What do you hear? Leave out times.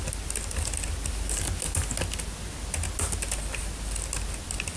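Typing on a computer keyboard: irregular keystrokes at an uneven pace, with a few keys struck harder than the rest.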